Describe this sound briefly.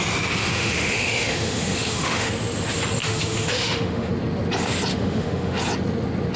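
Scrap metal being handled and set down.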